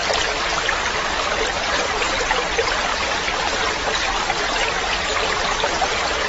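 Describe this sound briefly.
Shallow water running over small pebbles: a steady babble with fine trickling and splashing throughout.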